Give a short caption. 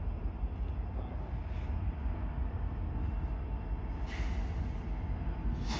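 Two BNSF diesel freight locomotives approaching at the head of a freight train: a steady deep engine rumble growing a little louder.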